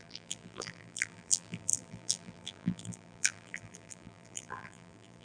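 Cat eating wet food from a stainless steel bowl: faint, irregular chewing clicks.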